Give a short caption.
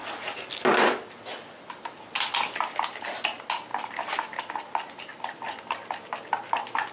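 Epoxy being stirred briskly in a mixing cup.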